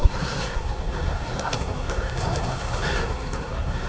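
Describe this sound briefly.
1950s VW bus with its air-cooled flat-four engine running as it crawls along a rough dirt trail.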